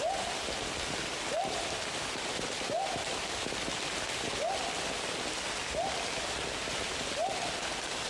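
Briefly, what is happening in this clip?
Steady watery hiss.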